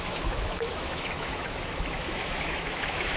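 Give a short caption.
Najerilla river flowing: a steady rush of running water, with a few sharp clicks standing out above it.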